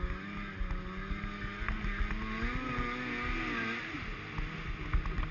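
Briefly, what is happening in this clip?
Arctic Cat Sno Pro 500 snowmobile's two-stroke engine under way.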